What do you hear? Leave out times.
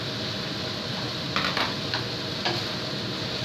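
A wooden spatula stirring thick chicken curry in a wok.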